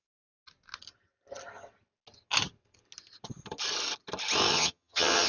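DeWalt cordless driver running bolts into a chainsaw's cylinder base in four short bursts, the motor spinning up and winding down each time, after a few light clicks of bolts being handled.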